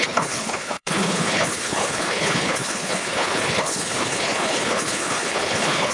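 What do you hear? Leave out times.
Food-forming machine running as it shapes squid rings.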